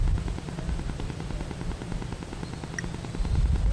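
Low rumble of wind buffeting the microphone, with stronger gusts about a third of a second in and near the end.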